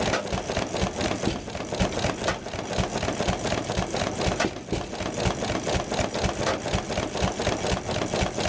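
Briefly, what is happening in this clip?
McCormick-Deering Model M 1 1/2 HP single-cylinder hit-and-miss stationary engine running steadily, ticking away in a fast, even clicking rhythm.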